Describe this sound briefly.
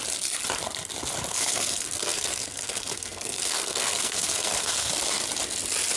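Plastic shrink-wrap crinkling and crackling as it is picked at and peeled off a Blu-ray case, without a break.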